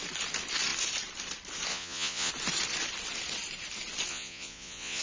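Close, irregular rustling and crackling of dry material, dense and uneven throughout, with no steady rhythm.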